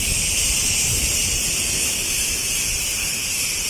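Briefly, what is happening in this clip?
A chorus of cicadas singing steadily from the trees.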